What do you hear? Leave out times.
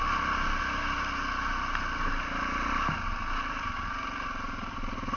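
Single-cylinder four-stroke trail bike engine running as the bike is ridden, its note rising and falling with the throttle.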